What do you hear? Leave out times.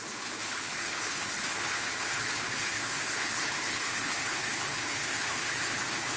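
Inline-six LEGO vacuum engine running at speed on a vacuum cleaner's suction, hose straight on the intake with no throttle: a steady rushing hum of the vacuum cleaner and the spinning engine.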